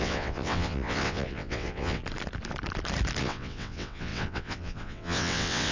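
Plastic bag crinkling and rustling right against a binaural ASMR microphone: a dense run of crackles, turning into a smoother, steadier hissing rustle for the last second or so.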